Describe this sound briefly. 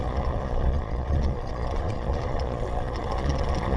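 Cyclocross bike being raced over muddy ground: a dense, loud rumble of tyres and rattling drivetrain and frame.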